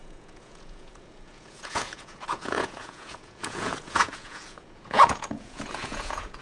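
Millet Ubic 40 backpack being handled: the zip of the hip-belt pocket is worked and the nylon fabric rustles. There are a few short, scratchy strokes between about one and a half and five and a half seconds in.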